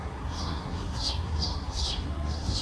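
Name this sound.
bird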